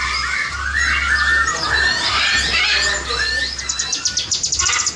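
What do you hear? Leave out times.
Several small songbirds chirping and whistling in a jumble of short varied calls.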